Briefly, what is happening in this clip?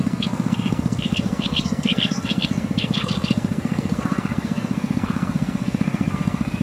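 Background birdsong: small birds chirping in quick runs of short high notes over a steady low rumble.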